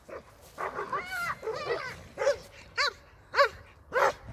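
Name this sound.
dog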